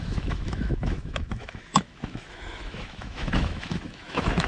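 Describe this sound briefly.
Footsteps crunching on a rocky, sandy trail as a loaded touring bike is pushed uphill, with irregular clicks and knocks from the bike and its bags.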